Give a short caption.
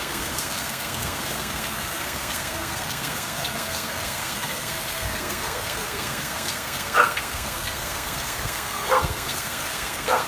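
Steady rain falling on a garden of potted plants.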